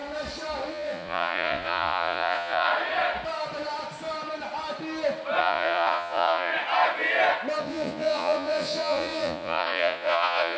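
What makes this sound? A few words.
crowd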